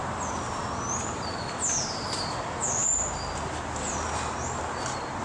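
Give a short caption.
A small bird calling repeatedly.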